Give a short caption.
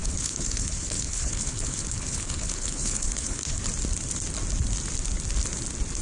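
Leaf-litter ground fire of a controlled burn crackling steadily, a dense patter of small pops over a steady hiss.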